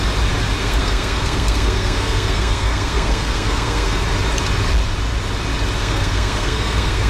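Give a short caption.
Cabin noise inside a Boeing 757-200 on the ground before takeoff, its Rolls-Royce RB211-535E4 engines running at low power. A loud, steady rumble with a thin high whine on top.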